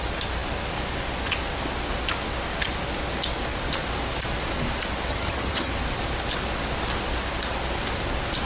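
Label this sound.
clicks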